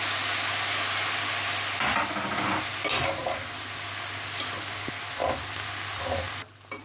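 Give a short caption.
Rice, vegetables and sliced sausage frying in a stainless steel pan: a steady sizzle while a metal spatula stirs and scrapes, with a few sharp knocks of the spatula against the pan.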